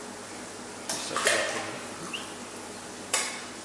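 Koi splashing and slurping at the water surface as they take pieces of mussel from a hand, in a few short, sharp bursts: one about a second in and two more near the end.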